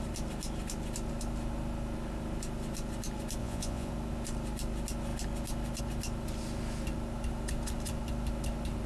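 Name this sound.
glass jar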